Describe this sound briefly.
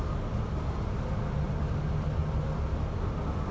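New Routemaster diesel-electric hybrid bus running as it drives and draws up, heard from beside its doors, with a low drive hum that rises and falls.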